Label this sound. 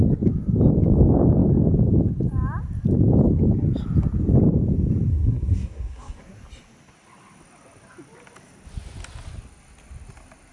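children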